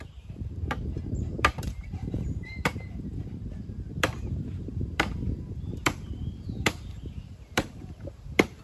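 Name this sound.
chopping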